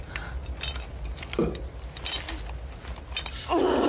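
Metallic clinks and a sharp clack from a steel bear trap being worked at on a caught foot, in the show's soundtrack. A louder sustained sound starts near the end.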